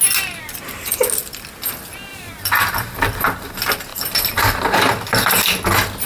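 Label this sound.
keys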